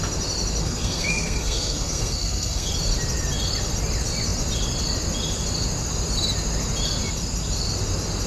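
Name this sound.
cricket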